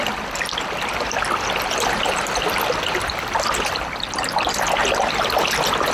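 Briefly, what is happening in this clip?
Flowing river water.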